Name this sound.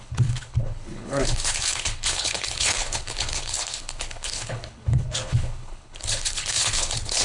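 card pack wrapper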